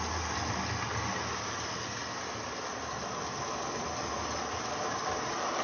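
Hornby OO gauge model steam locomotive running on the layout track: a steady whirr of its small electric motor with the rumble of wheels on rail.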